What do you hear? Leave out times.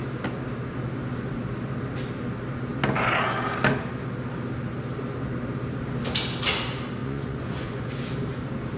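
Scattered sharp metallic knocks and clinks from handling steel screw clamps on a steel pipe and setting a long level on and off it, over a steady low hum.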